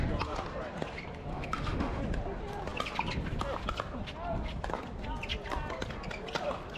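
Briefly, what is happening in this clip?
Pickleball play: paddles striking the hard plastic ball in sharp pops, with ball bounces on the court, over the chatter of players and spectators.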